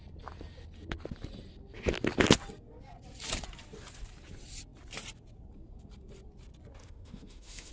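Rustling and crackling of leaves and plant stems, with a loud cluster of sharp crackles about two seconds in and a few single ones after, over a low steady rumble.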